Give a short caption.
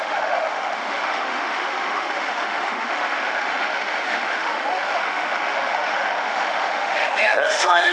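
Several 360 sprint cars' V8 engines running on a dirt oval, their pitch rising and falling as they go round the track.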